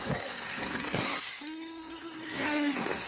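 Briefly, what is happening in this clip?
Handling knocks and clatter of plastic toy trains being pushed around a layout.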